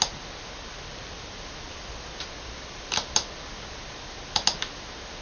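Several sharp computer mouse and keyboard clicks, a pair about three seconds in and a quick cluster near the end, over a steady faint hiss.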